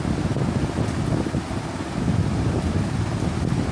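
Low, irregular rumble of air buffeting the microphone, with a few faint soft ticks.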